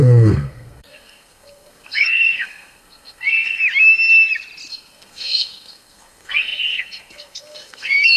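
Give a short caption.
African hawk-eagle calling.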